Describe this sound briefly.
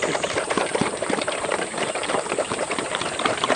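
A herd of pigs and piglets eating wet mash from troughs: a continuous, dense clatter of chomping, smacking and slurping.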